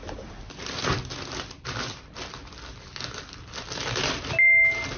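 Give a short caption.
Plastic packaging crinkling and rustling as a garment is unwrapped by hand.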